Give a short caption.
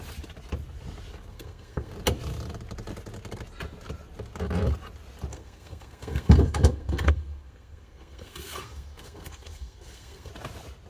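A Toyota Alphard/Vellfire 20-series third-row seat being worked loose and lifted out of its floor rails: irregular clunks and knocks of the seat frame and mechanism, with rustling and shuffling between them.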